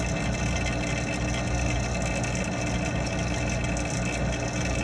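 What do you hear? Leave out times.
Steady mechanical hum with several constant tones: a pond pump motor running, picked up through the water by an underwater camera.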